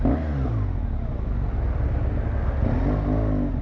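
Motorcycle engine running at low speed while the bike is ridden slowly and manoeuvred to park, its note rising and falling briefly twice with small throttle changes.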